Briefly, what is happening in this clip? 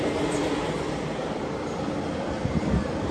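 Vekoma steel roller coaster train running along its track, a continuous rumble, with people's voices mixed in.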